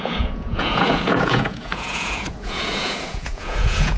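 A few light clicks and a faint rustle of small metal parts being handled: the cover of a Monosem seed-metering unit and its bolt, being refitted after a seed-plate change.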